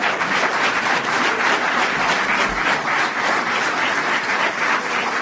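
Audience applauding, many hands clapping in a steady, even patter that eases off near the end.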